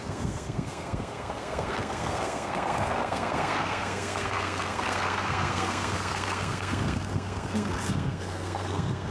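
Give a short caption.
Street ambience: a motor vehicle's engine running steadily, with wind on the microphone.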